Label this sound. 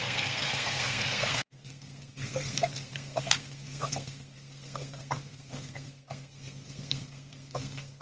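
frying food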